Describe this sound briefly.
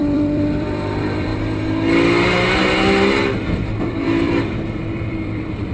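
Nissan Skyline GT-R R34 race car's straight-six engine pulling hard under load, heard from inside the cabin, its note climbing slowly.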